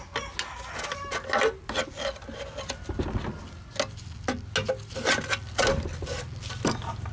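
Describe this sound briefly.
Hand tools and metal parts of an old two-stroke pump engine clicking and knocking irregularly.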